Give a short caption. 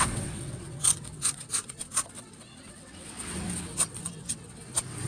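Hand tools clicking and clinking against the aluminium cylinder head of a Suzuki Smash motorcycle engine as its bolts are worked loose.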